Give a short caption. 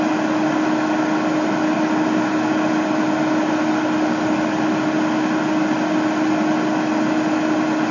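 Fire engine running steadily: a constant droning hum that holds one pitch and level throughout.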